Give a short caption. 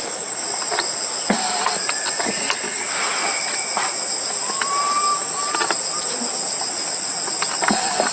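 Steady, high-pitched drone of insects.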